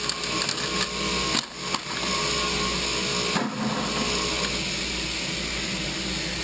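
Workshop machinery running steadily: a constant motor hum and whine from the radial arm saw and its dust-collection setup, breaking off for a moment about one and a half seconds in.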